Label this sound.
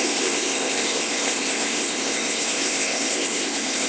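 hiss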